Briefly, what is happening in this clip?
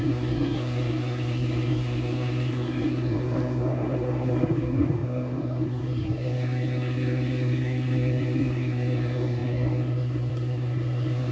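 Fishing boat's inboard engine running at a steady speed, a constant low drone with a humming overtone.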